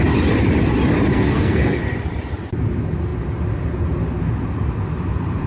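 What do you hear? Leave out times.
Electric trains passing through a station on the main line at speed.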